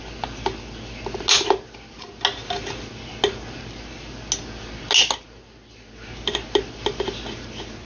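Diagonal cutters snipping the small plastic locking tabs off the neck of a Lysol No-Touch soap refill bottle: a series of sharp snaps roughly a second apart, the loudest about one and a half seconds in and about five seconds in, with lighter clicks from the cutter jaws between them.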